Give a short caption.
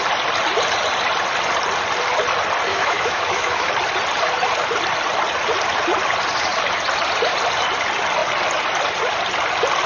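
Running stream water, a steady rush with small gurgles throughout.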